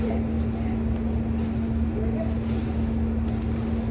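A loud, steady hum with one constant low tone and a rumble under it, with faint soft crackles of a bread sandwich being bitten and chewed.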